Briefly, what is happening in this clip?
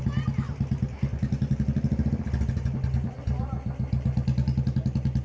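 Royal Enfield motorcycle engine running loud with an even, rapid beat as the bike pulls away and rides off.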